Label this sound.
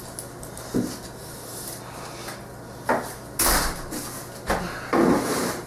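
crutch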